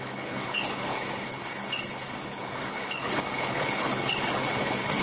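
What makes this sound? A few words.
induction heater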